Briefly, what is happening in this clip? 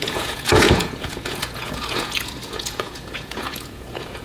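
Someone eating crispy fried chicken: chewing and biting.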